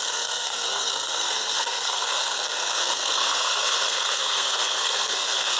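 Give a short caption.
Raw chicken pieces frying in hot oil in a karahi, with a steady sizzle that grows slightly louder.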